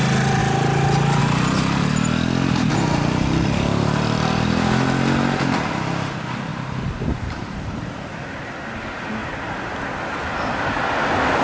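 Custom 75cc Honda Super Cub, a four-stroke single with a Takegawa exhaust, revving as it pulls away, its pitch climbing in steps through the gears. About five and a half seconds in it fades as it rides off.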